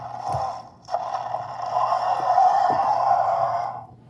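Baryonyx Grim toy's roar, two harsh, rasping growls: a short one ending about a second in, then a louder one about three seconds long, as the toy is worked through its thrashing action.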